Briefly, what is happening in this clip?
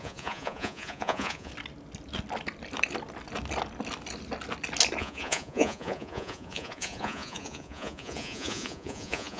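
Close-miked wet chewing of boiled webfoot octopus in chili sauce, a dense run of small smacks and squishes.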